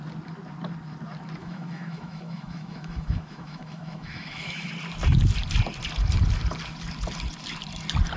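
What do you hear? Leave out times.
Water sloshing and gurgling against a kayak hull.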